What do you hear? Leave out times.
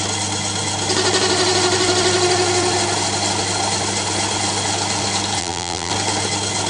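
Watchmaker's lathe running steadily while a hand graver turns away the centre of a new fusee ratchet wheel.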